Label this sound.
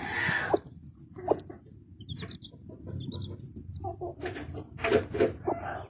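chicken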